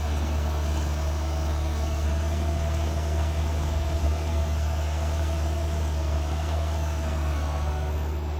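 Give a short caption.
Kubota U55-4 mini excavator's diesel engine running steadily while the boom, bucket and slew are worked.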